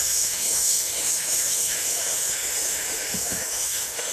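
Steady rushing hiss like running water at a pedicure station, with faint rustling of hands working over a wet, plastic-wrapped foot.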